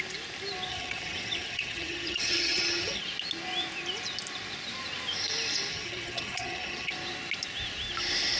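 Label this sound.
water handling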